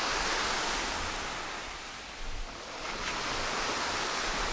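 Small sea waves breaking and washing up a pebble beach, a steady rush of surf, with low wind rumble on the microphone. A brief thump about two and a half seconds in is the loudest moment.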